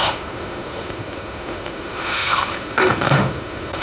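Dry toor dal poured from a steel tumbler into a steel bowl of water, the pouring rush stopping just after the start. A hand then swishes and rubs the dal in the water to wash it, in short splashy bursts and small clicks.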